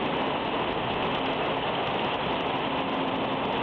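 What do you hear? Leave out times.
Mineral water bottling line running: plastic bottles jostling and clattering along conveyors amid steady machine noise, with a faint steady hum underneath.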